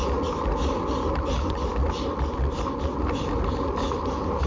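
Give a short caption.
A bicycle riding over rough, patched asphalt, heard through a bike-mounted camera: a steady low rumble and buffeting on the microphone, with scattered light rattles and ticks.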